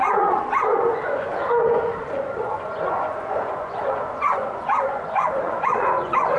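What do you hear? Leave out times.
A dog barking repeatedly.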